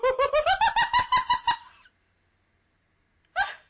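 A woman laughing: a quick run of high-pitched 'ha' pulses, about eight a second, climbing in pitch for nearly two seconds, then one short burst of laughter near the end.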